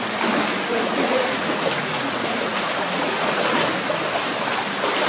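Swimming pool water ambience: a steady wash of moving, lapping water with small scattered splashes.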